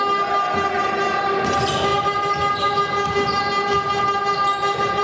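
A steady, unbroken horn-like tone with overtones, held at one pitch throughout, over scattered thuds from basketball play.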